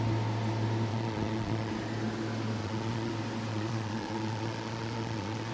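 Steady electric motor hum: a low drone with a few fainter higher tones over a light hiss, unchanging throughout.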